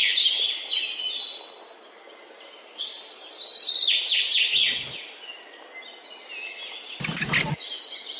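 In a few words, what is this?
bird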